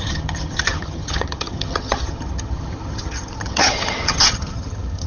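Crinkling and crackling of a foil packet of self-hardening clay and the plastic sheeting under it as they are handled, with a louder knock near the end.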